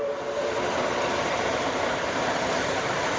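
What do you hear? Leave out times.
Chime steam whistle of a Shay geared steam locomotive, No. 4, blowing two long blasts of several notes at once, the notes sliding up each time the whistle is opened further.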